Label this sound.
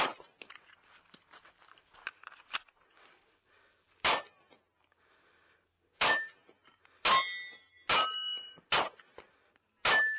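pistol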